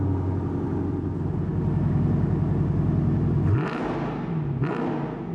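2016 Dodge Challenger Scat Pack's 392 HEMI V8 idling steadily, then blipped twice about three and a half and four and a half seconds in, the revs rising sharply and falling back each time.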